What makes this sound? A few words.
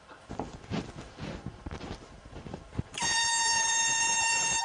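air horn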